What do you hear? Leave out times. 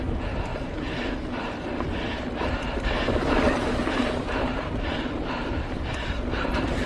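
Mountain bike ridden along a dirt trail: steady tyre and riding noise with frequent clicks and rattles from the bike over bumps, and wind on the microphone.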